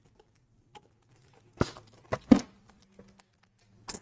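A few short, sharp clicks and rustles about two seconds in, from trading cards and their plastic holders being handled on a desk.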